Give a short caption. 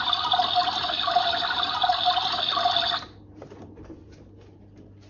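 Pink battery-powered toy washing machine running steadily.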